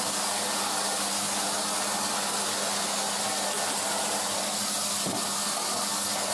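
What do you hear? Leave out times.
Numatic Henry HVR200A cylinder vacuum cleaner running steadily, a constant hum over a rushing hiss, as its floor tool is pushed over a hard floor.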